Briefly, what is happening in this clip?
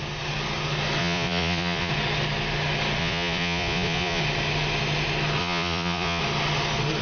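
Steady drone of boiler-room machinery throughout.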